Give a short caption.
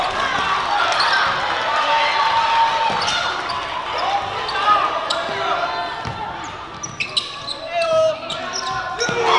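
Basketball game in a gym: players and spectators calling out over one another, with a basketball bouncing on the hardwood floor.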